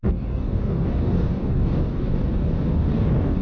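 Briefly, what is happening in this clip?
In-car recordings of two turbocharged sports cars under full-throttle acceleration, one after the other. First, the 2015 Mercedes-AMG C63's twin-turbo V8 pulls hard.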